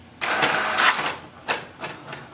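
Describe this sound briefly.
HP DeskJet 3700-series inkjet printer starting a print job.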